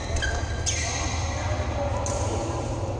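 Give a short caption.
Badminton rackets hitting shuttlecocks on several courts in a large hall: sharp, echoing hits at irregular intervals, with short high shoe squeaks on the court mats and a steady low hum.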